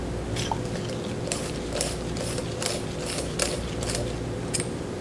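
Light metallic clicks and ticks, about a dozen at irregular intervals, as a left-hand-threaded part of a Fluke 10 kPa/kg piston-cylinder assembly is unscrewed by hand.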